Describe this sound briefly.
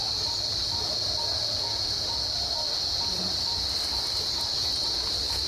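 Steady high-pitched insect chorus, crickets or cicadas.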